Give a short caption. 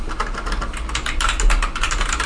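Typing on a computer keyboard.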